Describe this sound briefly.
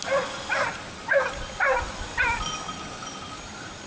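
Pack of hunting hounds baying.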